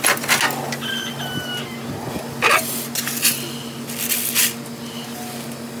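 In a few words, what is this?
machine hum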